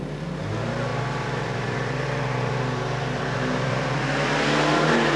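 Mercedes-Benz truck's diesel engine pulling away, its noise building and loudest near the end, over a steady low hum.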